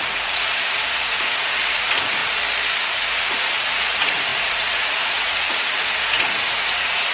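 Child-resistant cap assembly and lining machine running: a steady hiss with a sharp mechanical clack about every two seconds and fainter clicks in between.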